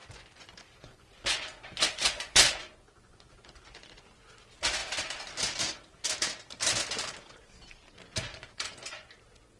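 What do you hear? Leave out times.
Mushrooms being snapped and pulled off a colonized substrate block by gloved hands and handled on aluminium foil: irregular soft snaps, clicks and rustles with brief foil crinkles.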